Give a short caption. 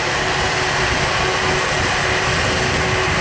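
Diesel engine of a Manitou MRT 1850 rotating telehandler running steadily with a constant hum while the boom is worked.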